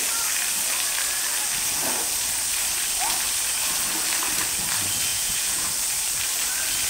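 Steady outdoor hiss with faint, distant voices coming and going; no loud knocks or calls stand out.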